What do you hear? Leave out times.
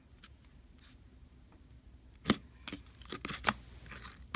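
Clear slime being pressed and squished, giving sharp, irregular pops and clicks as trapped air bubbles burst.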